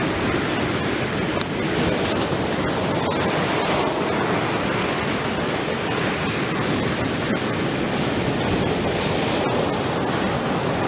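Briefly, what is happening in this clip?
Ocean surf on a sandy beach: a continuous rush of breaking waves that swells now and then.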